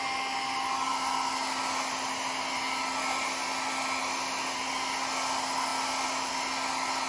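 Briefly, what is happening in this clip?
A handheld electric hot-air tool running steadily, blowing across wet alcohol ink on paper to push the ink around. It makes an even whoosh over a steady low hum.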